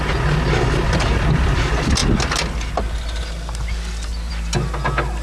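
Vehicle engine idling with a steady low hum, with a handful of sharp clicks and knocks about two seconds in and a few more near the end.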